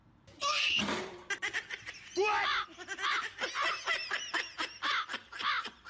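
A person laughing in a rapid, repeated string of ha-ha sounds, starting about two seconds in. About half a second in there is a short, loud burst of noise.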